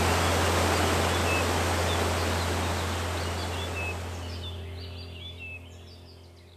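Rushing waterfall and a low, steady held tone fading out together to near silence, with a few small high bird chirps showing through as they fade.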